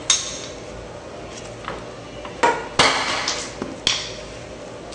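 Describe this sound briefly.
Rear axle of a Kawasaki ZX6R being tapped through the swingarm and wheel hub with a hammer.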